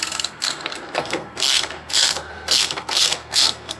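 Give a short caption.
Socket ratchet clicking in repeated quick bursts as it is swung back and forth, undoing the mounting bolts of a motorcycle's rear brake caliper.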